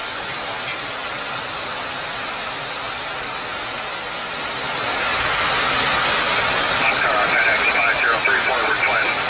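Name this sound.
aircraft cockpit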